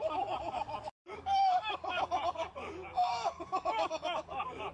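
A man laughing heartily, a long run of loud, repeated 'ha-ha' bursts, broken off briefly about half a second in.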